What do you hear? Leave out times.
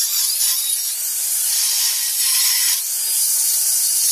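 Grinder with a thin cut-off wheel (zip disc) cutting through a steel cross member, its motor whining high over the cutting noise.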